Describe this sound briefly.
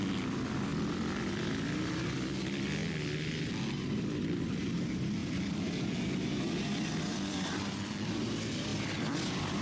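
Motocross bikes racing on a dirt track, their engines revving up and down without a break as riders accelerate, shift and pass.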